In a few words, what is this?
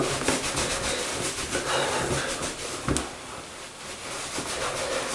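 towel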